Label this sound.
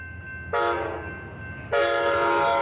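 train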